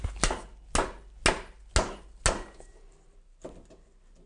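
Hammer blows on metal: five sharp strikes about half a second apart, then a lighter knock. They are struck against the tool on the stuck alternator pulley, which is threaded onto the alternator shaft, to break its thread loose.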